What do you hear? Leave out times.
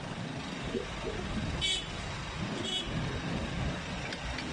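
Steady low rumble of road traffic.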